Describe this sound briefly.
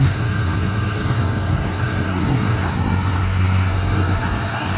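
Combine harvester's diesel engine and threshing machinery running steadily while it harvests grain, growing louder as it comes up to and passes close by.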